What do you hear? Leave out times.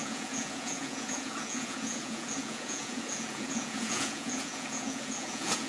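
Mountain stream running over rocks, a steady rushing.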